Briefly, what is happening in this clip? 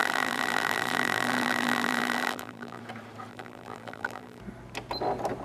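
Janome 4120 computerized sewing machine stitching out a programmed combination of decorative stitches and lettering.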